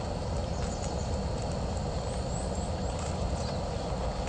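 Steady outdoor ambient rumble at a campsite, with a few faint, short, high bird chirps a little past the middle.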